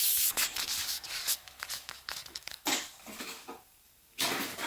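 A cat pawing and scratching at a cardboard box, a quick run of papery scrapes and taps, a short pause, then another scrape near the end.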